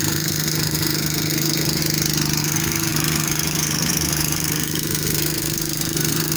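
Diesel engine of an ACE F15 pick-and-carry mobile crane running steadily with a constant hum while the crane holds and lowers a concrete chamber on its hook.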